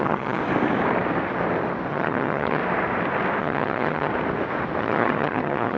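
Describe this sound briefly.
Wind rushing over the microphone of a camera on a moving bicycle, a steady rushing noise, with city car traffic running underneath.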